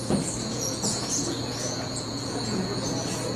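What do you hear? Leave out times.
A steady high-pitched insect trill with scattered short bird chirps, typical tropical forest ambience.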